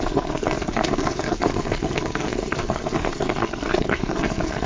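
Masala chicken curry simmering in a pan: the thick gravy bubbling, a steady hiss with many small irregular pops.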